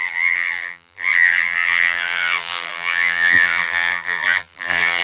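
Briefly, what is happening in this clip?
ECX Barrage Gen2 RC crawler's electric motor and gear drivetrain whining in repeated short throttle bursts with gaps between, working through deep snow; the pitch wavers in some bursts.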